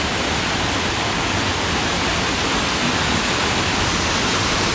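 Waterfall rushing steadily: water falling down a tall rock face, an even hiss that doesn't change.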